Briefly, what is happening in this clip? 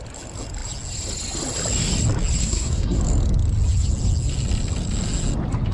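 Spinning reel being cranked against a hooked fish, a mechanical winding whir.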